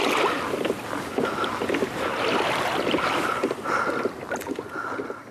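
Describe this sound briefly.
Seawater lapping and slapping against a kayak hull on a gentle swell, a steady wash broken by many small sharp splashes.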